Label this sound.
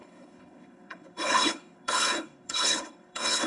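file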